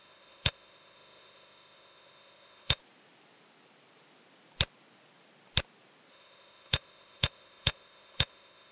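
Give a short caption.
Computer mouse clicking.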